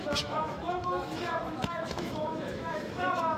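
Raised voices in a boxing arena, overlapping shouts of advice from the corners and crowd. There is a single sharp knock about one and a half seconds in.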